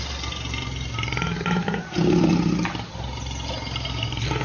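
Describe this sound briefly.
A lion roaring.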